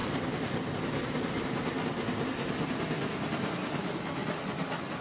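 Steam locomotive hauling passenger cars past at speed: the steady running noise of the train on the rails.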